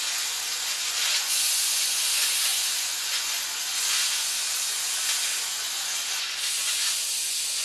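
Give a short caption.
Steam hissing from the vents of the Man Engine, a giant mechanical miner puppet.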